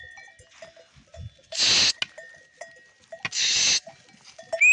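Small bells on a grazing flock of goats and sheep clinking on and off as the animals move. Two loud short hissing bursts come about two and three and a half seconds in, and a brief rising whistle near the end.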